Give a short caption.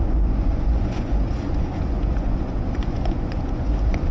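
Wind buffeting the microphone: a steady low rumble.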